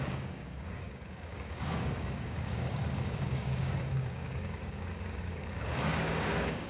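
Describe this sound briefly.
Monster truck engine running with a steady low drone, revved in a few short surges as the truck creeps forward onto a pile of crushed cars. It echoes in a large arena.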